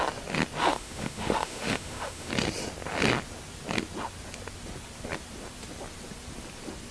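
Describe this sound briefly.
Close-up mouth sounds of chewing a mouthful of dry cornstarch.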